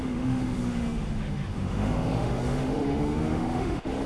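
KTM 390 Duke's single-cylinder engine pulling the bike along, its pitch easing slightly at first, then rising steadily as it accelerates from about halfway, with a quick upshift near the end. Wind rush on the helmet-mounted microphone runs underneath.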